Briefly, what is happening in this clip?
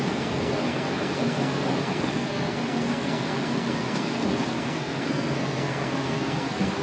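Scania DC9 9.3-litre five-cylinder diesel engine of a Scania K280UB city bus running steadily, heard from inside the passenger cabin as a low, even drone under a steady hiss of road and ventilation noise.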